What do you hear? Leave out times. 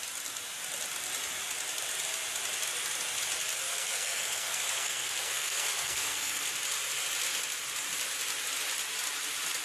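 N-gauge model of a Keikyu New 1000 series electric train running along plastic viaduct track: a steady rolling whir from its wheels and motor, with quick clicking as the wheels cross the rail joints.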